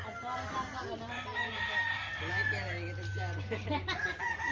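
Roosters crowing, one long crow after another.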